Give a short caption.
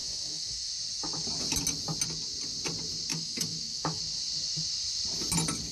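Scattered metallic clinks and clicks of a hand spanner on bolts at a steel hydraulic tank, over a steady high-pitched insect drone.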